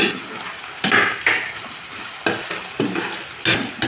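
A cooking utensil stirring and scraping food in a pan, in irregular strokes roughly half a second to a second apart, over a faint sizzle of frying.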